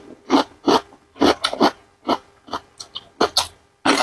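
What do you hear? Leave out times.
Close-up chewing and crunching of food, a rapid irregular run of crisp crunches and mouth clicks.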